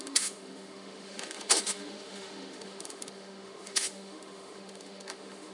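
A few sharp clicks and knocks of a tool and loose nuts being handled while an engine's plastic top cover is unbolted, the loudest two about a half and one and a half seconds in, over a steady low hum.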